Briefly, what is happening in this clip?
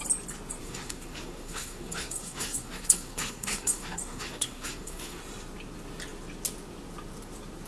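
Eating sounds: metal forks clicking and scraping in plastic takeout containers, with chewing, as a run of short scattered clicks that bunch together in two busier spells.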